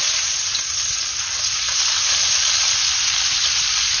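Butter melting in a little hot oil in a nonstick wok, with a steady sizzle.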